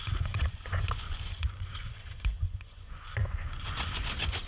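Wind rushing over a skydiver's helmet-camera microphone: low buffeting with scattered sharp clicks and knocks, and a hiss that grows louder near the end.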